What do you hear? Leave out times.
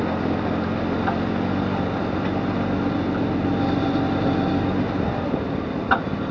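1997 Lexus LX450's 4.5-litre straight-six running steadily at a slow crawl through shallow river water over rock. A few sharp knocks come through along the way.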